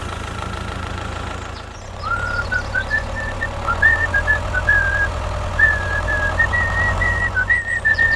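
Tractor engine running steadily with a low, knocking hum, picking up again after a brief dip about two seconds in, with a higher wavering whine above it from then on.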